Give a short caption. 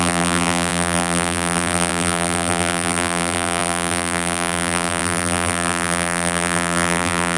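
World WD102 rice combine harvester running steadily while harvesting, its engine and threshing machinery making a continuous loud mechanical din.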